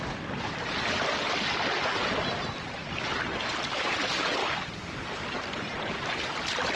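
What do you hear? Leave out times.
Small waves washing onto a sandy shore, mixed with wind on the microphone.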